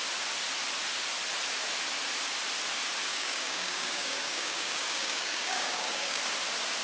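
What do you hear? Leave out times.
Steady rush of the Saltaninsky underground waterfall.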